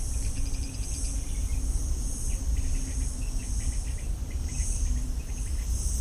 unknown birds chirping in the bushes, insects buzzing along (roland r-07)
Tramuntana, Malta, 24 September 2020, ~12:00